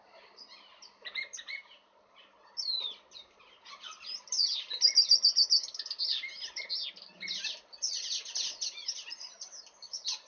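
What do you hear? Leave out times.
Small aviary finches and waxbills chirping and calling over one another.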